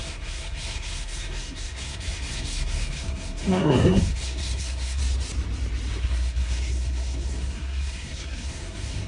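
Paper towel rubbing oil finish into a wooden acacia axe handle in quick back-and-forth strokes, about four a second, faint. One short louder pitched sound comes about three and a half seconds in, and the rubbing stops suddenly shortly before the end.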